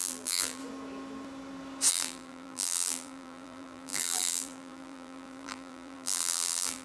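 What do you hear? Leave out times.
Short bursts of pressurised air hissing through a 3D-printed valve block and cylinder as the piston is driven in and out: about nine puffs, the last two longer.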